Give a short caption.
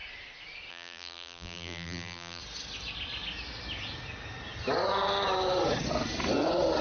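Birds chirping.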